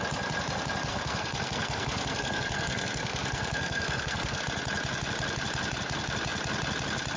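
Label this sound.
small engine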